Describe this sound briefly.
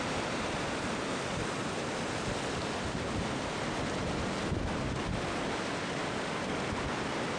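Ocean surf.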